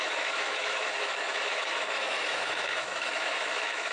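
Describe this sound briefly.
Hand-cranked forge blower running, its gears whirring with a steady rattle as it blows air into the coal fire.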